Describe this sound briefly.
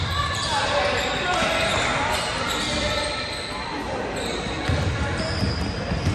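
Basketball game on a hardwood gym court: the ball bouncing, with indistinct shouts and voices of players and spectators echoing in the large hall.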